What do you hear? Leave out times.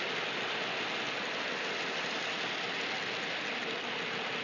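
OO gauge model goods train of old tinplate-era wagons rolling past on the track: a steady clatter and rumble of wheels on rails that builds, holds as the train passes close and fades.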